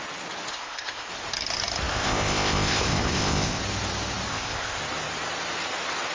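Heavy rain pouring steadily, with a single thump about half a second in. From about one and a half seconds in, a car engine rises as the car pulls away, and its low rumble carries on under the rain.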